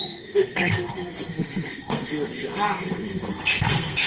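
Volleyball struck by players' hands during a rally: three sharp hits, about a second in, about two seconds in, and near the end, when the ball is spiked at the net. Voices of players and spectators go on underneath.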